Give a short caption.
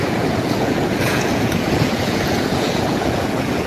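Steady city traffic with a low engine hum.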